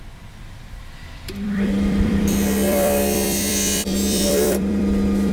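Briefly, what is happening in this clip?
Jet mini wood lathe running while a skew chisel, used as a scraper, cuts back the hard epoxy putty inlay and mahogany of the spinning bowl rim: a steady motor hum with a rough scraping hiss.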